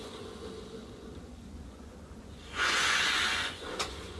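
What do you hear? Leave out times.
A long draw on a sub-ohm vape.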